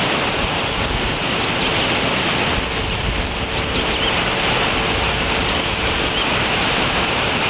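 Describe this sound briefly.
Steady outdoor background hiss on a nest-camera microphone, with a faint hum at times. Faint high peeps come now and then from a bald eagle chick softly begging to be fed.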